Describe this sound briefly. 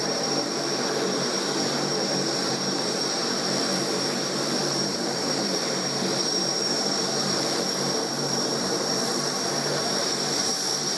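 NASA Super Guppy Turbine's four Allison 501 turboprop engines running as the aircraft taxis.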